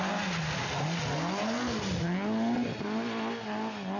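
Ford Escort rally car engine revving hard through a bend, its pitch climbing and dropping about four times with the throttle and gear changes, then holding steady near the end.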